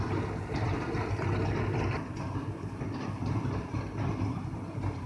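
Masala gravy bubbling and sizzling in oil in a kadhai, the masala cooked until it has released its oil. The sizzle fades about two seconds in, over a steady low hum that carries on throughout.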